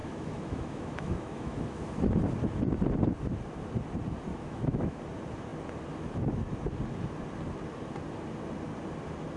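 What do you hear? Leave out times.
Wind buffeting the microphone in a steady low rumble.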